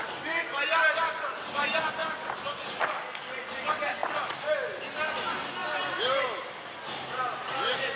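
Shouting voices from the crowd and corners at a Muay Thai bout, with a sharp smack of a strike landing about three seconds in and a lighter one about a second later.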